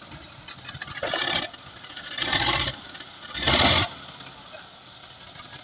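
Tractor-mounted dozer blade scraping and shoving loose soil, in three short gritty bursts about a second apart.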